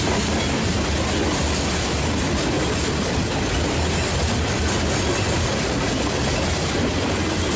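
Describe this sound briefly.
Loaded coal hopper cars rolling past, a steady, unbroken noise of steel wheels running on the rails.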